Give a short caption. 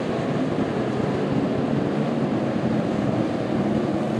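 A pack of dirt-track stock cars racing together at speed, their engines blending into one loud, steady drone.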